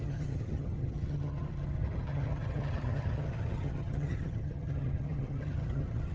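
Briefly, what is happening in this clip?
BNSF intermodal freight train's flatcars, loaded with highway trailers, rolling past close by.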